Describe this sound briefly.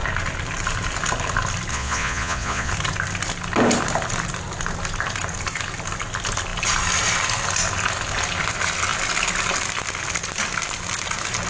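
Eggs frying in plenty of hot cooking oil in a frying pan.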